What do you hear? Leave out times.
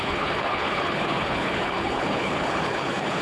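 Steady jet engine noise from a Lufthansa Airbus A320 rolling down the runway just after touchdown, heard from the airport's viewing deck.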